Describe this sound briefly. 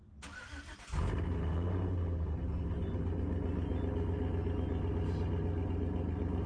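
2013 Chevrolet Silverado V8 with a Stage 2 BTR cam and deleted catalytic converters, warm-started at the exhaust tip.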